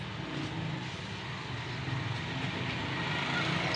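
Steady low background rumble with a faint hiss, and a short high rising squeak right at the start and again at the end.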